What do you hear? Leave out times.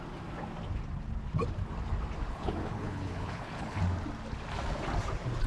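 Wind buffeting the microphone as a low, uneven rumble, with a few faint ticks.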